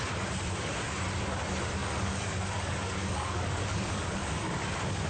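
Loaded coal hopper cars of a freight train rolling past, their steel wheels on the rails making a steady deep rumble.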